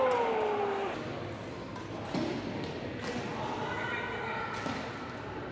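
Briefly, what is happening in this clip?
Badminton rackets hitting a shuttlecock during a doubles rally, sharp pops at uneven intervals. Voices talk and call out, with the reverberation of a large sports hall.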